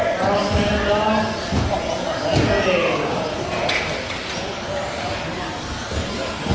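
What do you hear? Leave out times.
Indistinct voices talking in a large, echoing hall.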